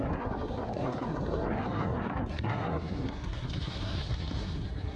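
Mountain bike descending a rocky gravel trail at speed: tyres crunching over stones, the bike clattering and rattling, with wind rushing over the microphone and a sharp knock about two and a half seconds in. The bike's rattling is from a loose cassette.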